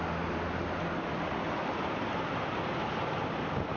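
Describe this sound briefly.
Several military helicopters flying over the city: a steady drone with a low hum that swells and fades several times, over a constant wash of noise.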